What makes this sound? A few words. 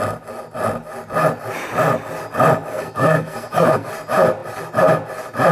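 hand saw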